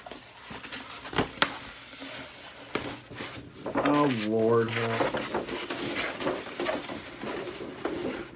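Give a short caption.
Plastic packaging crinkling and tearing as it is pulled off by hand, in irregular rustles, with a couple of sharp clicks along the way.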